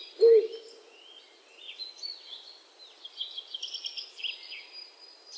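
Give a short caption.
An oriental magpie-robin sings a few short whistled phrases and a trill.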